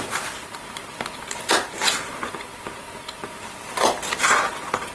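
Craft knife carving a small piece of scrap wood on a cutting mat. Mostly near silence, with a few faint sharp clicks as the blade cuts through; the two clearest come about 1.5 and 4 seconds in.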